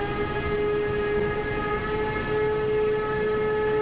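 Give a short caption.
Train running through a station: a steady rumble under a whining tone with overtones that rises slowly in pitch.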